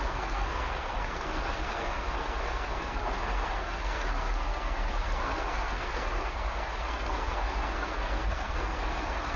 Sound of river Alzette in a concrete canal, near Rue Léon Metz
(Sony PCM D50, Primo EM272)
Canton Esch-sur-Alzette, Lëtzebuerg, 11 May